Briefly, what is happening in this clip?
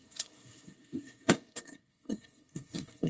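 Precision rifle and gear knocking against a wooden shooting barricade as the rifle is lifted out and repositioned: a string of irregular knocks and clunks on wood.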